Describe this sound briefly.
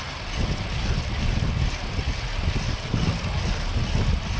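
Wind buffeting the microphone of a camera riding along on a moving bicycle: a steady, gusting low rumble.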